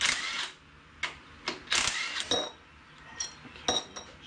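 Loose metal parts clinking and rattling in a cardboard box as it is handled and dug through, with short scraping rustles. Several bright, ringing metal clinks come in the second half.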